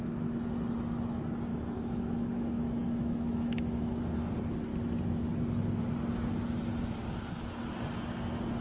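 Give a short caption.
Road traffic at an intersection.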